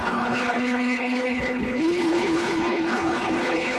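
A man's voice, amplified through a PA, singing in a naat recital: one long held note, then about halfway through a step up to a higher note held with vibrato.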